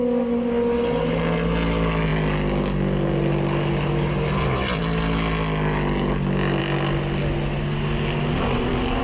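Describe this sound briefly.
IMSA sports-prototype and GT race cars accelerating hard past, one after another. Their engines climb in pitch and drop sharply as they shift up and go by, with engine sound the whole time.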